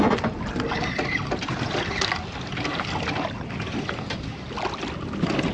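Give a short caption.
Wind on the microphone and sea water washing against a boat's hull: an even rushing, with a few faint knocks.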